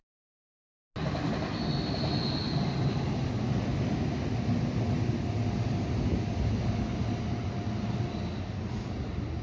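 Long electric train running past on the tracks: a steady rumble and rattle of wheels on rail, with a faint high whine about one and a half seconds in. The sound drops out to dead silence for about a second near the start, where the recording cuts.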